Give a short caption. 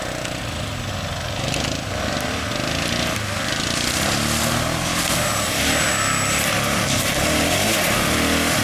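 Dual-sport motorcycle and ATV engines running as they ride down a dirt trail, getting louder as they come closer, their pitch rising and falling with the throttle.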